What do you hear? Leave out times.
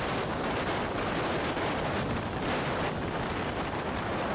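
Wind rushing past a microphone held out of a moving passenger train's window, over the steady rumble of the carriage running on the rails.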